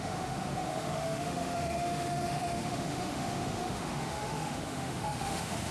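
Go-kart motors running as karts drive around the track: a steady whine that drifts slightly in pitch, over a low rumble.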